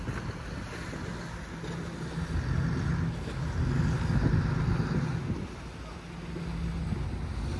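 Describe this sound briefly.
Fishing-boat engines running with a steady low hum, water churning along the hulls, and wind buffeting the microphone.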